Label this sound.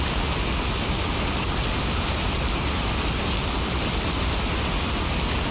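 rain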